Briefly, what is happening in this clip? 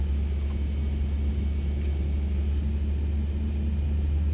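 Steady low hum of an Airbus A321neo's engines and air systems heard inside the cockpit during engine start.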